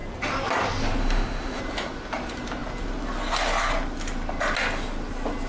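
A few light clicks and knocks of small drawing things handled on the table: a sharp click under a second in, a short scraping rustle past the middle, then quick clicks near the end.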